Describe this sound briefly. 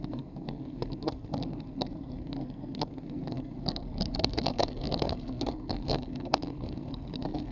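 Road bicycle rolling on asphalt: a steady hum of tyre and road noise, broken by frequent small clicks and rattles as the bike goes over the road surface.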